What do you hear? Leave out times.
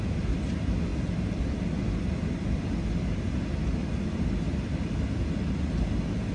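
Steady low cabin rumble of a Boeing 737-800 with its CFM56-7B engines running, at an even level throughout. A few faint clicks sound over it.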